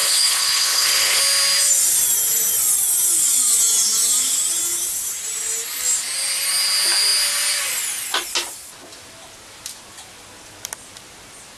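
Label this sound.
rotary tool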